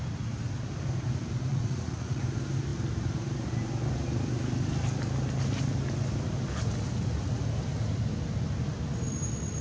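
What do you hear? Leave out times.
Steady low rumble of outdoor traffic noise, with faint high thin tones coming and going.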